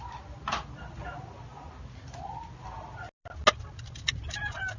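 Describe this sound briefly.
Chickens clucking now and then, with sharp clicks and knocks of empty wooden hive frames being handled and fitted with rubber bands.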